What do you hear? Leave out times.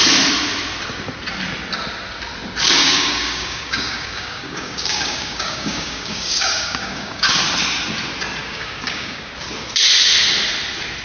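Giant panda biting into and splitting a bamboo stalk.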